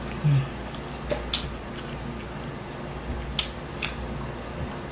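Eating sounds: a few short, sharp clicks, spaced irregularly about a second apart.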